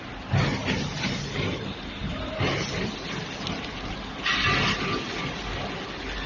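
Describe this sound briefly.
Horizontal flow-wrap packing machine running.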